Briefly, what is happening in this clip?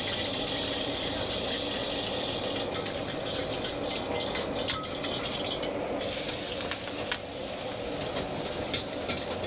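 Busy seafood-market din: a steady hiss with frequent small clicks and clatter, and a murmur of voices underneath.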